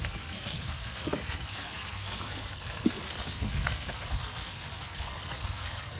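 Uneven wind rumble on the microphone with a steady rushing hiss while the camera moves, and a short sharp tick about halfway through.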